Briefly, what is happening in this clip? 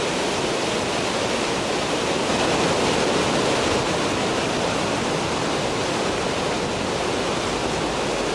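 Reservoir water overflowing the crest of a 48.75 m concrete dam and falling as a broad curtain onto rocks in the gorge below.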